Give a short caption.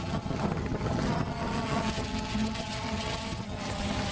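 DJI Phantom 2 quadcopter's motors and propellers buzzing in flight, heard from the GoPro it carries.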